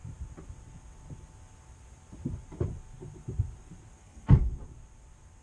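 Muffled low thumps and knocks, a few in the middle and the loudest about four seconds in, over a faint steady hum and hiss.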